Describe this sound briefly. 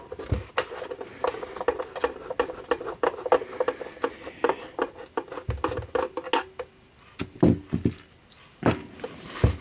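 Screwdriver and hands working the plastic case of a small portable TV while its screws are taken out: many quick, irregular clicks, taps and scrapes of plastic and metal.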